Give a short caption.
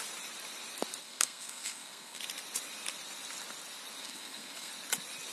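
Light drizzle: scattered, irregular sharp ticks of raindrops over a faint steady hiss.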